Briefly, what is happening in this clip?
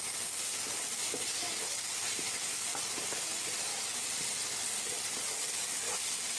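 Shallots, onions and mutton pieces sizzling steadily as they fry in a pan, with the scrape and knock of a wooden spatula stirring them.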